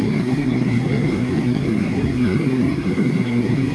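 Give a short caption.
Steady jet engine and airflow noise heard inside an airliner cabin in flight, a low even rush with a faint steady high whine above it.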